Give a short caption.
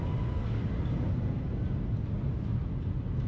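Steady outdoor city noise: a continuous low rumble of traffic and street sound, with no single event standing out.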